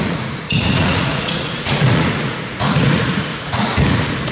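Basketball being dribbled on an indoor court, a bounce about once a second, with short high sneaker squeaks.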